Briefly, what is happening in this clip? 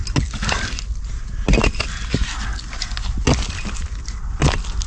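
A hand tool striking in a slow, even rhythm.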